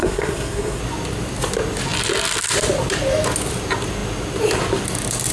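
Hard plastic shell of a Harman Kardon Onyx speaker being handled and fitted back together: scattered sharp clicks and knocks, with a brief scraping rustle about two seconds in.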